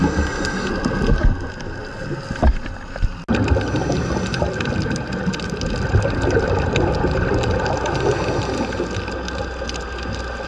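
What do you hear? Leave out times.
Scuba diver's breathing heard underwater.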